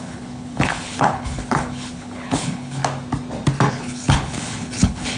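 Wooden rolling pin rolling out a thin sheet of pastry on a counter, with a series of soft knocks about every half second.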